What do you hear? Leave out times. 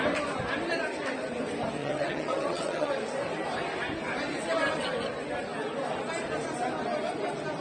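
Chatter of a large crowd: many people talking at once, voices overlapping steadily.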